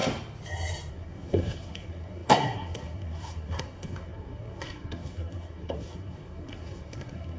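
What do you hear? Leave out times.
A spatula scraping and stirring thick cake batter in a plastic mixing bowl.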